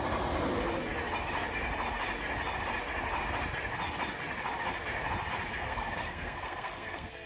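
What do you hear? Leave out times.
LNER InterCity 225 express, a Class 91 electric locomotive with Mark 4 coaches, passing close at speed.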